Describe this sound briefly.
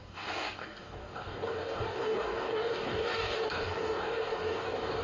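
Wood lathe running while a 1/8-inch parting tool cuts into the spinning turned wooden spoon blank to part it off.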